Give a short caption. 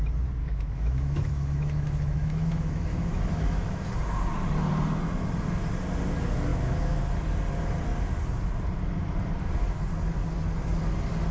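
Steady low engine and road rumble of a moving car.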